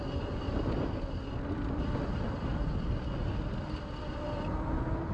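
Wind rushing and buffeting over a bicycle-mounted action camera's microphone while riding, with road noise underneath. A faint high whine runs along with it and stops about four and a half seconds in.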